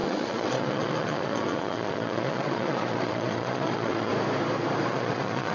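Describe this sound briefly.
Tank driving, its engine and tracks running loud and steady, heard from on top of the hull, with the clatter of the tracks running under the engine note.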